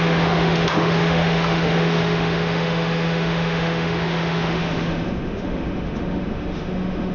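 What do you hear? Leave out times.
Steady machine-shop noise: machinery and ventilation running with a low, steady hum.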